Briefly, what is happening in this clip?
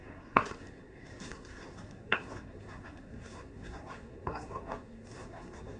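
Stone muller (batta) rocked and pressed over a flat grinding stone (sil-batta), crushing salt, green chillies and garlic: irregular stone-on-stone scraping and small clicks.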